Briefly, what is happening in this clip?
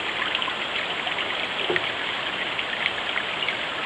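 Shallow creek trickling over its bed, a steady soft rush of water picked up by a trail camera's microphone, with a few faint ticks.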